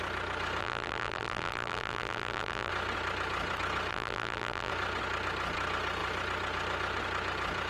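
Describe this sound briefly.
Tractor engine idling at a steady, even pitch.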